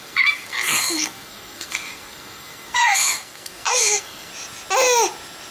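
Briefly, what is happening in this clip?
A five-month-old baby vocalizing in short, high-pitched squeals and babbles, about five of them with pauses between, some sliding down in pitch.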